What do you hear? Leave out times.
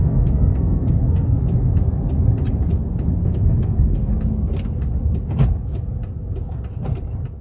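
Car cabin road noise while driving on wet pavement.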